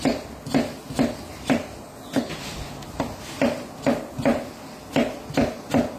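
Kitchen knife dicing a peeled ripe mango on a chopping board: a steady run of sharp taps, about two a second.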